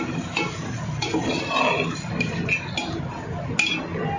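A metal slotted spoon scraping and clinking against a metal pot as a wet masala is stirred, in irregular clicks and scrapes.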